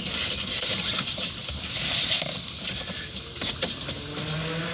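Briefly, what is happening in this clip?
Plastic dash trim being handled, with scattered clicks and snaps as pieces are fitted.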